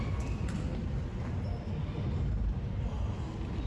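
Hushed auditorium room tone: a low rumble with faint audience rustling and a few small clicks in the first second.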